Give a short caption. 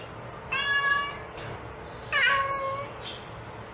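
A mother cat meowing over and over, calling her kittens.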